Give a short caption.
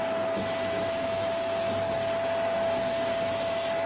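Vacuum cleaner running steadily with a constant whine, sucking up sanding dust from the keel inside a fibreglass boat hull.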